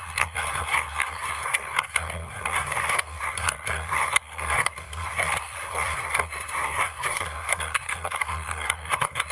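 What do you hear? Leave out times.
RS600 dinghy's hull rushing through choppy water, with spray sheeting over the foredeck and frequent sharp slaps as the bow meets the waves. Wind rumbles on the microphone underneath.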